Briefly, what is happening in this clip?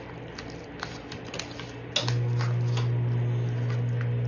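A fork clicks and scrapes in a foil tray of oven-baked spaghetti, with small eating and handling noises, over a steady low electrical hum.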